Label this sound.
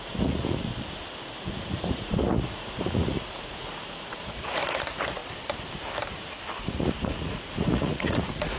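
rustling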